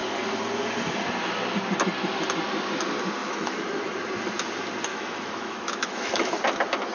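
Steady road and engine noise of a car driving, heard from inside the cabin, with a few short clicks and knocks, more of them near the end.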